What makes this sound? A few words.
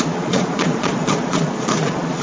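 knife chopping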